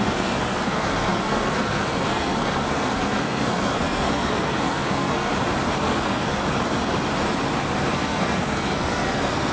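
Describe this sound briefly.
Helicopter cabin noise: the engine and rotor drone, heard from inside the cabin, steady and loud, with a faint steady whine on top.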